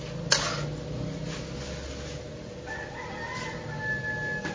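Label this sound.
rooster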